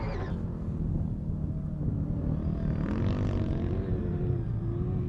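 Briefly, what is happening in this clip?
Desert rally car's engine running hard at high revs, its pitch wavering with throttle and gear changes. After a cut the engine note rises as the car powers up a sand slope.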